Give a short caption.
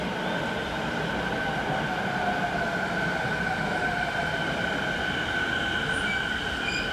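Electric commuter train pulling into the station and slowing, its motor whine falling slowly in pitch under a steady high tone.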